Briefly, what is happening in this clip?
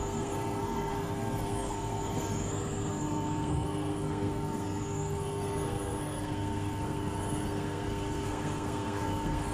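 A steady mechanical hum: a low rumble with several held tones that stays even throughout.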